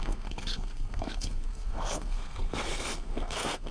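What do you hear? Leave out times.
Close-miked eating sounds of a person taking bites of soft mousse cake from a fork: many short wet clicks, lip smacks and chewing, over a low steady hum.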